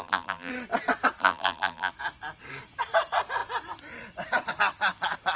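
A man laughing hard in rapid 'ha-ha-ha' pulses, in three runs with short breaks between them.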